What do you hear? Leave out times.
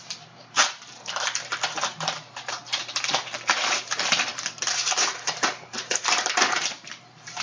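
Plastic wrapper of a Clearly Donruss basketball card pack being crinkled and torn open by hand.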